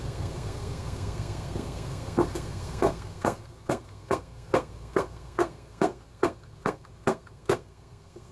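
A dozen or so sharp taps at an even pace of about two a second, starting about two seconds in: the Quantum Battery 1+ pack being tapped to settle the replacement cell further down into its plastic case. A steady low hiss fades as the tapping begins.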